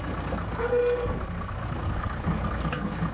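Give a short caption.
A tractor engine running steadily at idle, as it powers a three-point-mounted backhoe attachment.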